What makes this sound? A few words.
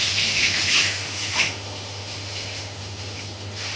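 metal rod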